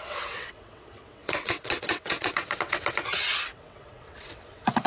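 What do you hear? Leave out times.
Chef's knife chopping on a cutting board while dicing onion and jalapeño. A few single cuts come first.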